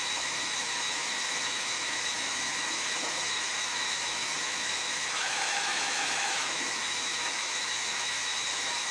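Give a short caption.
Lego Technic crane model's electric motor and gear train running steadily with a high whine as the boom slowly raises.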